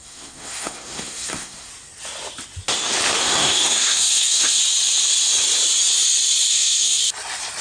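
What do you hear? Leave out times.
Air hissing out of an inflatable sleeping pad as it is rolled up, in long rushes that start and stop abruptly.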